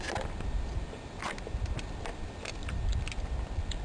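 Metal pliers clicking and clacking against a fishing hook as it is worked free from a bass's mouth: a few sharp clicks about a second apart, then several lighter ticks, over a low rumble.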